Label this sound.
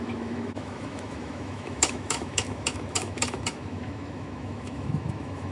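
pastry brush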